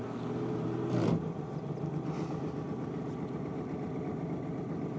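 A boat motor starts up suddenly and runs at a steady hum, a little louder for about the first second before settling.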